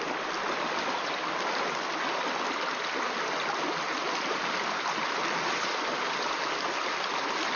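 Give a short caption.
Small mountain stream running over rocks, a steady rush of water.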